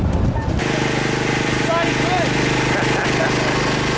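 Outdoor background noise, then, after a cut about a second in, a small engine running at a steady idle, a constant low hum with faint voices over it.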